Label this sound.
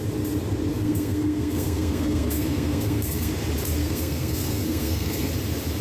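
diesel locomotive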